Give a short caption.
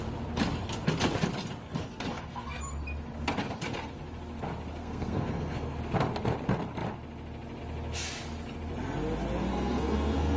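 Lodal EVO garbage truck's engine running.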